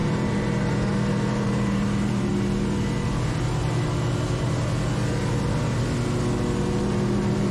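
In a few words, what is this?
boat engine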